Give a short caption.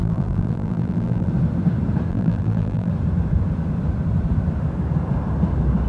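Freight train of rail tank cars rolling past, a steady low rumble of wheels on the track.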